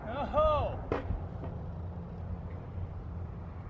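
A thrown frisbee landing with a single sharp knock about a second in, just after a short vocal exclamation, over a steady low rumble of wind on the microphone.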